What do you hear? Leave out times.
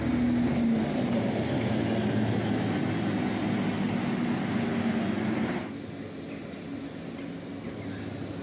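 City buses driving past at close range: engine hum and tyre noise of one bus.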